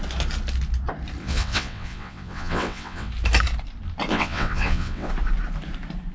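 Footsteps crunching and scraping over debris on a derelict house's floor: irregular short crunches and clicks, with a low rumble underneath.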